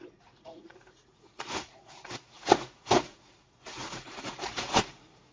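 Off-camera rustling and handling noises, likely packaging or paper being handled: a few short separate bursts around one and a half and two and a half seconds in, then a denser run of rustling near the end.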